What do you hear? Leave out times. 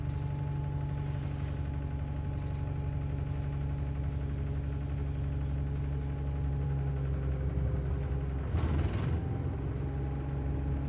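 A Wright StreetLite single-deck bus heard from inside the saloon.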